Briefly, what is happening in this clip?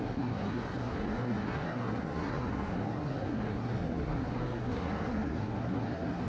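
Steady low hum and rumble of ice-arena machinery, with a few fixed low tones.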